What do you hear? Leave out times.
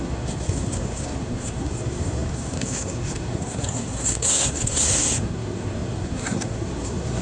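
Soft rustling and scratching of fabric and ribbon as a ribbon is threaded by hand through the top of a small fabric bag.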